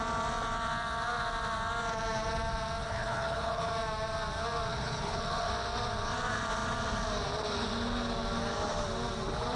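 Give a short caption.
Hubsan X4 Pro quadcopter's motors and propellers buzzing faintly, a steady whine whose pitch shifts a little now and then.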